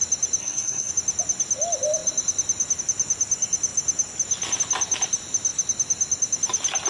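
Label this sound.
pigeon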